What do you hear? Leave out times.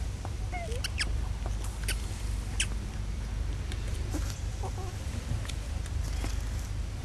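Outdoor ambience with a steady low rumble.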